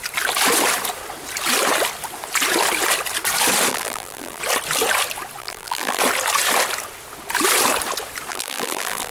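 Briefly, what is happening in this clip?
Small lake waves lapping against rocks.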